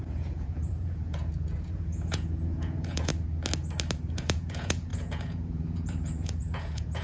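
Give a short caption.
Coat-hanger wire clamped in a jumper cable off a car battery, crackling and sparking in irregular runs of sharp clicks as it is scratched against steel angle iron. It cannot hold a steady arc: the battery will not run the wire as a welding rod.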